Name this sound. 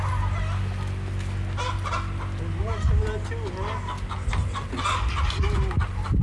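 chicken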